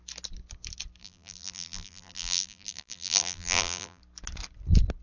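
A 2014 Topps Chrome jumbo pack's foil wrapper being torn open by hand, crinkling and crackling in irregular bursts. A single thump comes near the end.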